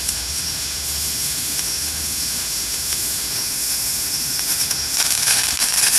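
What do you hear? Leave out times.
Hand-held firework burning with a steady hiss and fine crackling.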